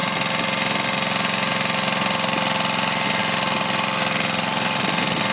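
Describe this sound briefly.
Lombardini Intermotor LA400 engine of a Nibbi AE 11 two-wheel tractor running steadily under load as it pulls a single-furrow plough through the soil.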